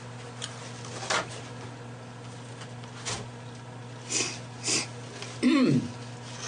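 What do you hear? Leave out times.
A person sniffling a few times.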